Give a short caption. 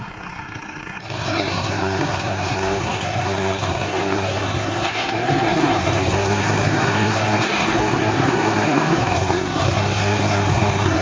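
A steady engine-like drone with a low hum that shifts pitch in abrupt steps several times.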